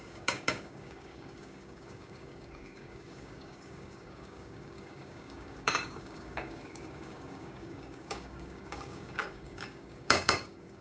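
Stainless steel pot of cooking rice being filled and stirred: a plate clinks on the pot's rim as vegetables are tipped in, then a rice spatula stirs and knocks against the steel. Scattered sharp clinks, the loudest pair near the end, over a steady low hum.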